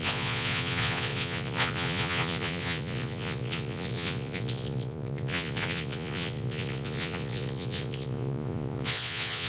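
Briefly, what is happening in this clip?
Aluminium foil crinkling and rustling in spells with short pauses as it is folded and worked around a trout, over a steady low hum.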